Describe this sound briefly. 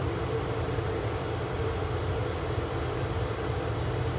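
Steady driving noise heard inside the cabin of an Opel Rocks-e electric microcar on the move: an even low rumble with no engine note.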